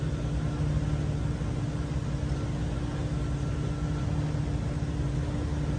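Steady low drone of running machinery with a constant humming tone.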